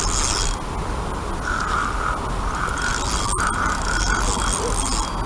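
Spinning reel cranked by hand, its gears whirring and clicking in spells as a hooked fish is wound in.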